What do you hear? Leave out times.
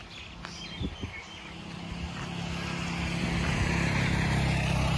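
A road vehicle drives past.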